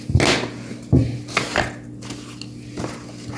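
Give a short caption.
Paper rustling as folded paper pieces are handled, with a few knocks on a wooden tabletop.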